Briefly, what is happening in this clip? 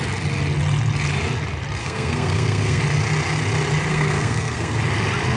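Demolition derby cars' engines running and revving loudly, rising and easing in waves.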